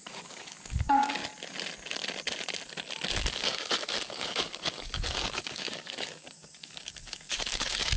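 Plastic soup sachet from an instant ramen packet being crinkled and torn open by hand: a long stretch of crackling rustle. A sharp knock about a second in is the loudest sound.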